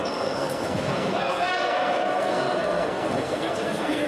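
Futsal ball being kicked and bouncing on a hard sports-hall floor, with players shouting, all echoing in a large hall.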